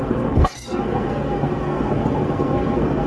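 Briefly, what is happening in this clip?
A machine running with a steady, even whine.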